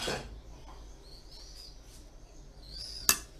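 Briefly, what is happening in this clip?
Food being set into a glass baking dish: soft taps and a few clinks against the glass.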